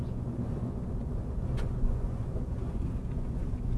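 A car's engine and tyre noise heard from inside the cabin while driving slowly: a steady low rumble, with a faint click about two seconds in.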